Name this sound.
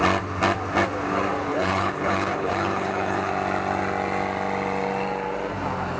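tractor engine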